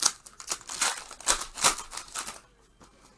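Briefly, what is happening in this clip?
2019 Panini Prizm Basketball retail card pack wrappers being torn open and crinkled, in irregular bursts with short pauses between them.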